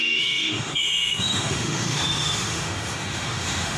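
Street traffic rumbling, with two vehicle horn honks at the start, the first under a second long and the second shorter, about a second in.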